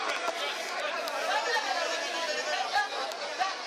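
Several men shouting and talking over one another, a loud excited babble of voices.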